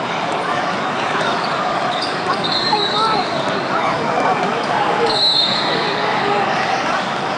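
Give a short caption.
Basketballs bouncing on the court amid a steady hubbub of many voices echoing in a large hall.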